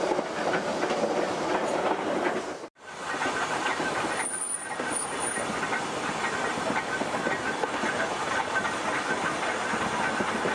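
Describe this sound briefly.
Manx Electric Railway crossbench tramcars running along the track: a steady rumble and rapid clatter of wheels on rails.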